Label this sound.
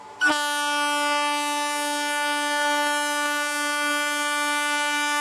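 train horn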